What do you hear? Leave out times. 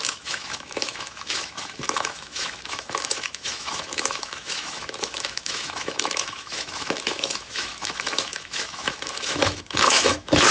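Thick slime being stretched, folded and squeezed by hand, giving a dense run of small irregular clicks and pops that come in louder bunches as it is pulled apart.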